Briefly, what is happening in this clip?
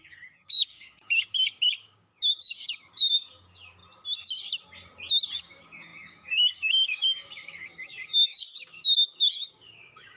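Male Oriental magpie-robin singing loud, varied phrases of whistles and chirps, many notes sweeping up and down, with short pauses between phrases.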